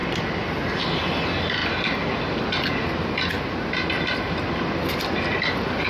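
Wet chewing, lip smacks and bites of someone eating roast duck by hand: irregular short clicks and smacks, thicker in the second half, over a steady background rush of noise.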